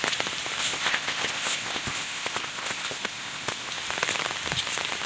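Steady rain falling on floodwater and wet ground: a dense hiss with many separate drop ticks.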